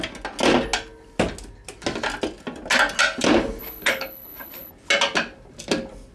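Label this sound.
impact driver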